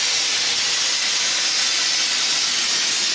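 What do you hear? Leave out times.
Aerosol can of spray-on gotelé textured wall coating hissing in one long, steady spray through its cannula nozzle.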